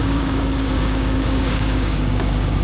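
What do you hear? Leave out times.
Lexus GS300 cold start: a warning chime beeps repeatedly with a few clicks of the key in the ignition.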